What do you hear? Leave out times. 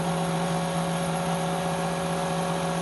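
Electric angle grinder fitted with a buffing wheel, its motor running at a steady whine.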